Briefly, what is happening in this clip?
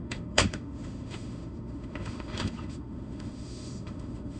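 Desk stationery being handled: a plastic folder and paper sliding, pens and a ruler set down, making scattered light clicks and taps.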